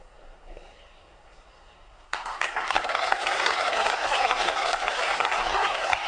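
A hall full of children clapping, breaking out suddenly about two seconds in and going on steadily after a quieter start.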